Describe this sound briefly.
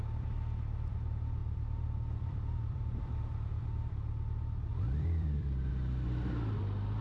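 A road vehicle being driven: a steady low engine and road drone.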